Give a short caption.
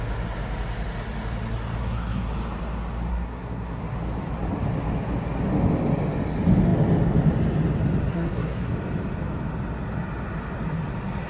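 Summer storm in a city: steady rain with traffic noise and deep rumbles.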